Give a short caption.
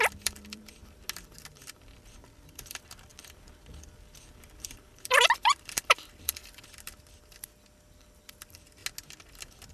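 Small screwdriver prying and scraping at a plastic mouse shell: scattered light clicks and ticks from the clipped-together plastic parts.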